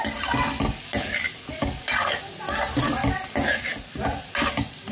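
Metal spoon stirring and scraping minced buffalo meat with peas and carrots around a hammered metal kadai, with irregular scrapes and knocks against the pan over a low frying sizzle.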